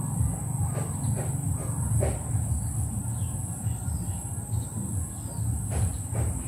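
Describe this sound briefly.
Steady high insect trilling, with scattered short bird calls and a low background rumble. A few faint clicks come at irregular moments.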